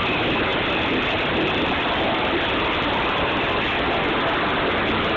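Live hardcore punk band playing loud, recorded through an overloaded microphone so that it comes across as a dense, distorted wall of noise.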